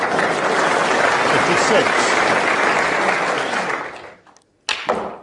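Snooker crowd applauding, a dense steady clatter of clapping with some voices mixed in; it fades away a little past the middle and cuts off, followed by a brief sharp sound near the end.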